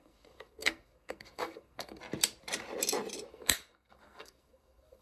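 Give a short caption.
Small hard plastic Playmobil dollhouse pieces being handled, knocked together and set down on a table.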